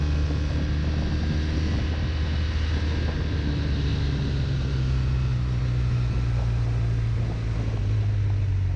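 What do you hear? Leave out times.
BMW touring motorcycle's engine heard from on board while riding.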